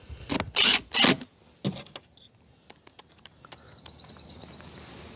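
DeWalt cordless drill-driver running in two short bursts about a second in, driving a screw into the generator's plastic side cover, followed by a few light clicks.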